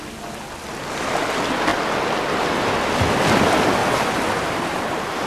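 Sea surf washing in, a hiss that swells about a second in and then rises and falls in slow surges.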